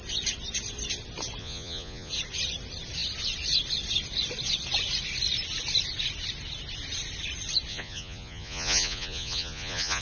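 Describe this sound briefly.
Steady high-pitched chorus of insects, with a few sharp clicks and knocks scattered through it.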